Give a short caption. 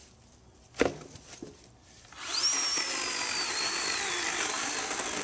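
Oregon PowerNow 40-volt battery chainsaw cutting a log.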